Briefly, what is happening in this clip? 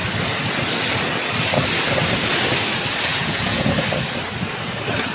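Ocean surf breaking and washing over shoreline rocks, a steady hiss of moving water, with gusts of wind buffeting the microphone.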